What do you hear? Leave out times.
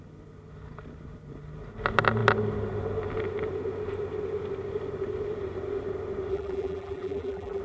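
Turboprop airliner heard from inside the cabin: a steady engine drone.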